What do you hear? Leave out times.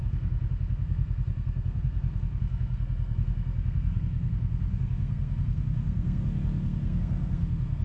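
Side-by-side UTV engine running steadily at low revs while crawling a rough trail.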